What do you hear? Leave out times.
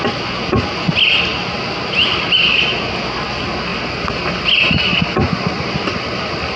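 Steady outdoor background noise with a few short, high-pitched chirp-like sounds and scattered sharp knocks.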